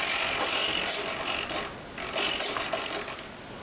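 Small RC servos in the model biplane, powered up and driving in a series of short, gear-driven bursts as they are moved and centred.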